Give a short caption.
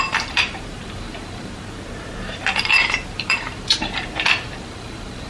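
Ice cubes clinking in a stemmed wine glass as it is picked up and handled.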